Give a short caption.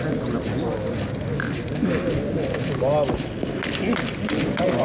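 Steel boules knocking together in a jeu provençal game.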